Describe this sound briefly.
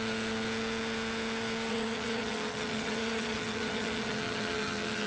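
Art-Tech Coota RC model plane's electric motor and propeller running at steady flying power, picked up by a camera on board the plane, a constant drone over a steady hiss of air.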